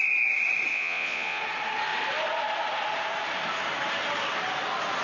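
A referee's whistle blows one long, steady, high blast about a second long and then fades, stopping play after the goalie's save. After it there is the rink's background of distant voices.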